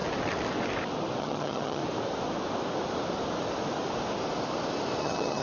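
Steady rush of ocean surf breaking on a beach, mixed with wind noise on the microphone.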